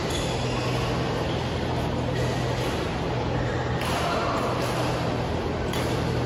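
Steady background noise of a large sports hall with a low, even hum, and a single sharp knock about six seconds in.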